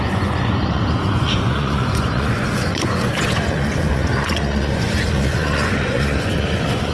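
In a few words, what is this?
rumble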